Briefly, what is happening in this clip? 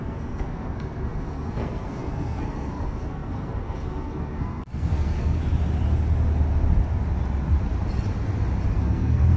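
Street traffic noise.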